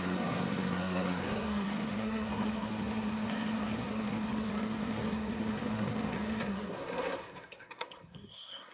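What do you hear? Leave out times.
Compact tractor's engine running. First comes a high, wavering whine.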